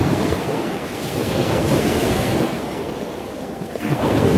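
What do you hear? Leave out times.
Wind and waves on open bay water, with wind buffeting the microphone.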